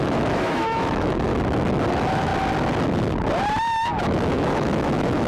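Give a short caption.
Heavy wind rushing over the microphone of a reverse-bungee ride capsule in flight, with the riders yelling and screaming over it several times.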